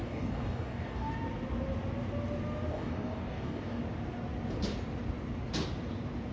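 Electric train running out of view, a low rumble with a motor whine of several tones rising slowly in pitch as it gathers speed. Two short hisses come about four and a half and five and a half seconds in.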